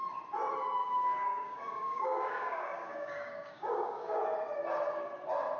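A dog giving a series of drawn-out, pitched calls, about four in a row, each lasting over a second.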